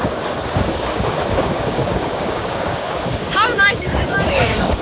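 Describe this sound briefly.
Wind buffeting the microphone over the rush of water along a sailboat's hull as it sails.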